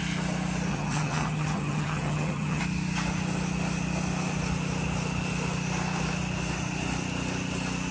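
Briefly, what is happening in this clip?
Small gas engine of a pressure washer running steadily under load while the spray wand rinses siding and trim, with a constant hiss of water spray.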